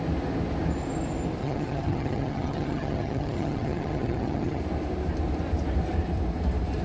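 Scania L94UB Wright Solar single-deck bus under way, heard from inside the passenger saloon: a steady, loud low rumble of diesel engine and road noise.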